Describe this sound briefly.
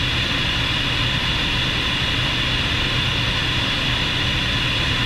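Bell 430 helicopter in flight, heard from the outside of the airframe: a steady high whine from its twin turboshaft engines over a constant rush of rotor and air noise.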